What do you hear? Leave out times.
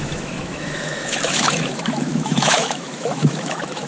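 River current running steadily.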